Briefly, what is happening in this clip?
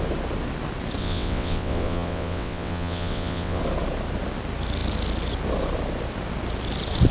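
Tabby cat purring continuously.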